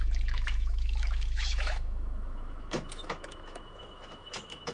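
Shower water splashing over a steady low hum, which fades out about two and a half seconds in. It is followed by a handful of sharp, irregular knocks.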